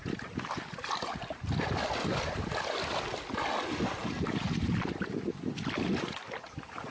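Water splashing and sloshing as a person wades through shallow water on foot, one splashing step after another, louder from about one and a half seconds in.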